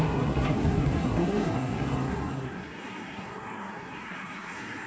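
A Boeing 747-8F's GEnx jet engines running: a heavy low rumble that drops off suddenly about two and a half seconds in, leaving a quieter, steady engine hum.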